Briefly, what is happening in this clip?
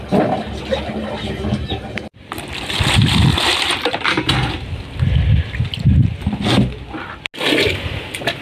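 Water sloshing and splashing in a plastic basin as peeled potatoes are washed and rubbed by hand, with water poured between basins. The sound breaks off abruptly several times.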